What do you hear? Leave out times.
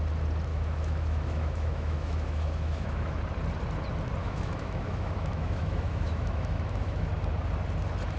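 Steady low drone of the engines of the Japan Coast Guard patrol ship PLH21 Fusou passing close by, under a continuous rushing hiss.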